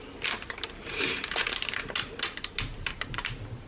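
Plastic squeeze bottle of Wilton cookie icing being handled and squeezed: a run of quick, irregular light clicks and taps lasting a few seconds.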